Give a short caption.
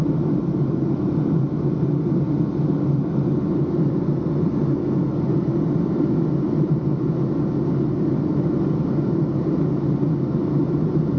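Steady cabin noise inside a Boeing 757-200 descending on approach, heard from a seat over the wing. It is an even, low rumble of engines and airflow that does not change.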